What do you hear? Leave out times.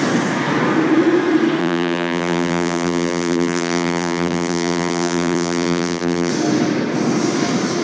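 Steady din of a busy public ice rink: many voices chattering, mixed with the hiss and scrape of skate blades on the ice.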